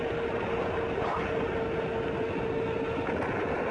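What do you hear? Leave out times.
Wind and road noise while riding a Minimotors Anoa EX+ electric scooter, with the steady whine of its 1000 W brushless DC motor rising slightly as it gathers speed.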